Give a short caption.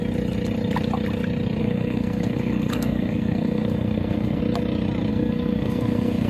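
Small boat engine running steadily at idle, with a few short sharp clicks.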